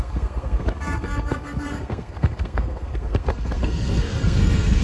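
Grover 1680 air horn on an International 9400 semi-truck sounding one blast about a second long, over wind and road noise. Low road rumble grows louder near the end.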